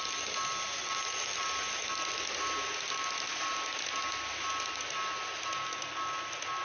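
Level-crossing warning bell ringing in steady, evenly repeating two-tone pulses. Under it runs the light, crackly clatter of an N-gauge 205 series model train's wheels on the track, which thins out as the train clears the crossing.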